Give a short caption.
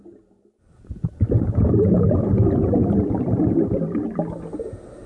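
A snorkeller's breathing through the snorkel, heard muffled with the camera underwater.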